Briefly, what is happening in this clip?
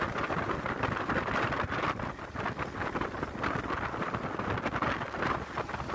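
Wind buffeting the microphone over the rumble of a moving truck and its road noise, heard from the open cargo bed.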